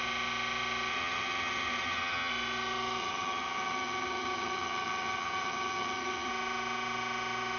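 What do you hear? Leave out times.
Surface grinder wheel grinding the outside of a hardened steel drill bushing spun on a tapered mandrel by an electric centers drive: a steady whine over a grinding hiss.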